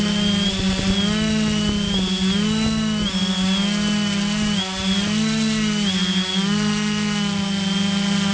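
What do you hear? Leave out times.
FPV aircraft's motors and propellers humming, heard from the camera on board.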